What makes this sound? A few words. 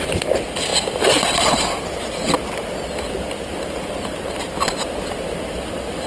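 knocks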